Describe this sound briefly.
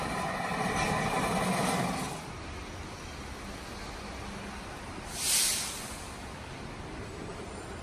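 Street traffic and a streetcar running along its track.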